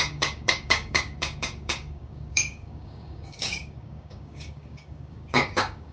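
Metal spoon clinking against the inside of a ceramic mug as a small child stirs: a quick run of about eight clinks in two seconds, then a few single clinks spaced apart, the last two close together.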